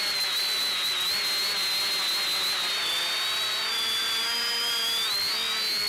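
Electric motors and propellers of an X550 quadcopter whining steadily in flight, several high tones drifting apart and back together as the individual motors change speed during a turn.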